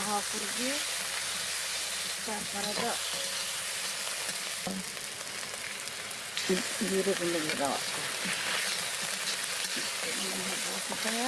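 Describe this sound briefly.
Pieces of kuchia (freshwater mud eel) frying in hot oil in an iron kadai.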